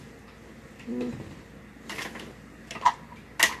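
A few light clicks and knocks of small objects being handled while a person rummages for something to cut the box tape open, the loudest near the end. A brief low murmur of a woman's voice comes about a second in.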